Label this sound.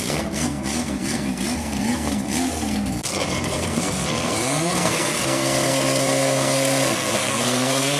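race car engine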